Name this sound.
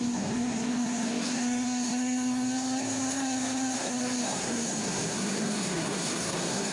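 diesel truck engine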